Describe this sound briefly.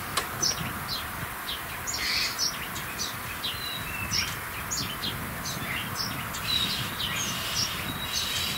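Small birds chirping and twittering, many short high calls one after another, over a steady low outdoor rumble.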